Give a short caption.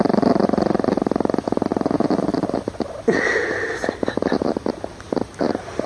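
A chihuahua growling: a long rapid rattling growl.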